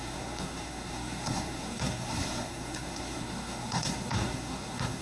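Scattered, faint clicks of a computer mouse and keyboard, about eight in all, with a quick cluster of three a little past three and a half seconds in.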